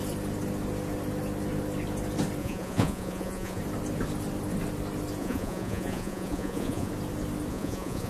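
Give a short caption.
Aquarium filter running: a steady motor hum under water trickling and bubbling into the tank.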